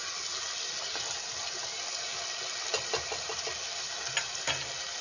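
Tomato-and-spice masala sizzling steadily in oil in a non-stick pan, fried to the stage where the oil separates, while a spatula stirs it. A few short knocks of the spatula against the pan come about three to five seconds in.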